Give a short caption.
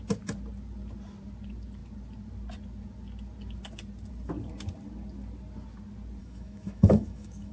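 Kitten digging and scratching in cat litter in a plastic litter box: scattered short gritty scratches and clicks.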